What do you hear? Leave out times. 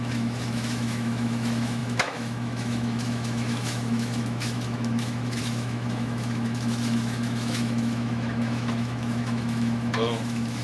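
A steady low electrical hum, with a few sharp clicks and crinkles now and then from a disposable aluminium foil pan as a seasoned bone-in ribeye is handled over it.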